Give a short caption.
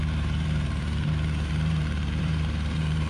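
Farmtrac 6055 diesel tractor engine running steadily under heavy load while pulling two harrows through the soil, with a deep, even drone.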